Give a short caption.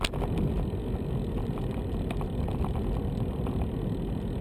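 Moving bicycle on a city street: steady rumble of wind on the microphone and tyres on tarmac, with passing car traffic.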